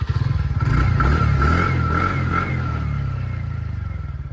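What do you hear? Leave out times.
TVS Ntorq 125 scooter's single-cylinder engine revved for its exhaust note.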